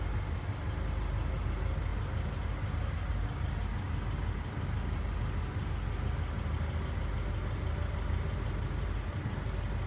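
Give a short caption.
Ford Model A's four-cylinder engine idling, a steady low rumble heard from inside the car.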